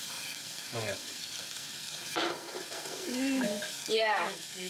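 Curry base frying in oil in a clay pot, sizzling steadily as it is stirred, on its way to golden brown. A voice speaks over it in the second half.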